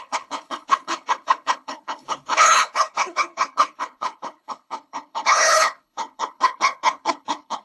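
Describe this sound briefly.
A hen cackling.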